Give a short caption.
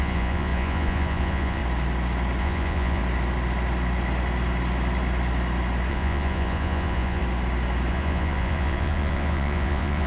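Fire engine idling with a steady, unchanging low engine hum.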